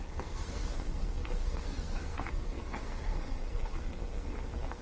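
A man chewing a mouthful of fried Chinese food with his mouth closed, close on a lapel microphone: scattered soft wet mouth clicks over a low steady hum.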